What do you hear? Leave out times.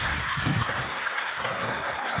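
Tubewell water gushing steadily from its outlet pipe into a muddy irrigation pool: a loud, continuous rush of water with an uneven low rumble beneath it.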